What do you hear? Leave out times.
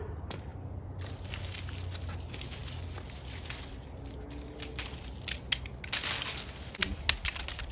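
Dry, wilting hyacinth bean (bataw) vine leaves and stems rustling and crackling as they are handled and trimmed, with irregular snaps and crinkles.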